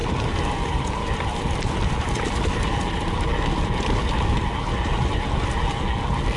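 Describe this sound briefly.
Mountain bike rolling along a gravel and concrete track.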